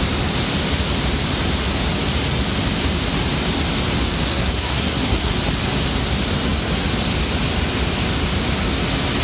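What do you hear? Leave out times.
Loud, steady rush of data-centre noise: many server cooling fans and air handling blowing without let-up.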